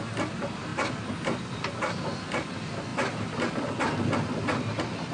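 Steam engine working a winch, with sharp regular knocks about twice a second over a steady hiss of steam.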